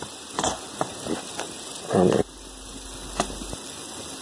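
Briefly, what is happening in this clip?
Scattered light clicks and taps from handling a 2-in-1 tablet and its keyboard dock.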